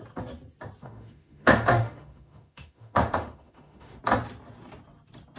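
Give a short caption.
Hollow plastic knocks and clatter as a white plastic pipe cross frame with a black junction-box hub is handled and shifted about on a wooden worktop.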